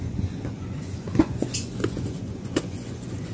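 Cardboard packaging of an earbuds box being handled: the inner box slid out of its printed sleeve and its lid lifted off, giving a few soft taps, clicks and scrapes of card.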